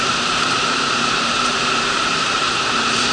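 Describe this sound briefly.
Diesel railcar standing at the platform with its engine idling: a steady hum with a constant high whine over it.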